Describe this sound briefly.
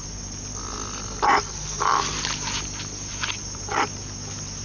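Night insect chorus: a steady high-pitched chirring.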